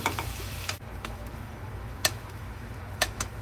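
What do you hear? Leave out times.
Teriyaki sauce sizzling around a chicken thigh in a non-stick frying pan as it reduces and thickens, with utensils ticking against the pan as the sauce is spooned over.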